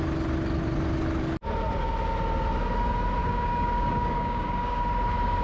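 Motorboat engine running steadily, with a constant whine over rushing water and wind noise. After a brief dropout about one and a half seconds in, the whine sits at a higher pitch.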